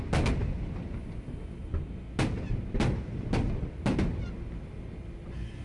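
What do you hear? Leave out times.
Aerial firework shells bursting one after another in sharp booms.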